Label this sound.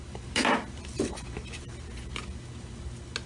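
phone handling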